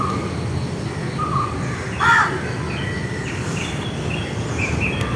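Birds calling over a low, steady outdoor rumble: short scattered calls, with one louder call about two seconds in.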